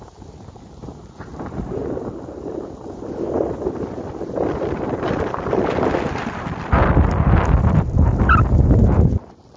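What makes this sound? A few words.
wind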